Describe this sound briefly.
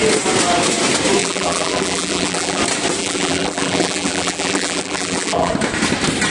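Spectator crowd clapping and banging inflatable thundersticks in a rapid, continuous clatter, with voices calling out over it.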